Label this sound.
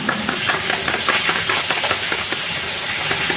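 spoon scraping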